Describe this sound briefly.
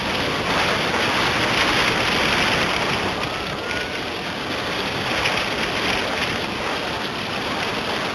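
Wind buffeting the microphone of a small camera carried aloft on a kite: a loud, steady rushing rumble that swells and eases in gusts.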